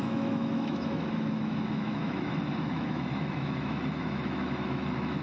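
Heavy diesel site machinery running steadily: an even, low engine rumble with a hiss of noise above it.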